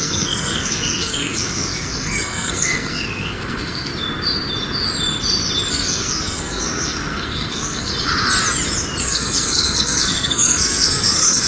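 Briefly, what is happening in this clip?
Small songbirds singing and chirping together in a continuous chorus of rapid trills and twittering, over a faint steady outdoor hiss.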